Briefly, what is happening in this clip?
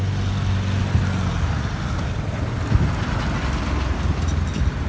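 Cars driving past on a road.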